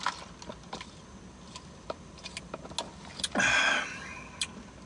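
Soda being sipped through a plastic straw from a fountain cup: quiet swallowing and small mouth and cup clicks, with one louder breathy sound about three and a half seconds in.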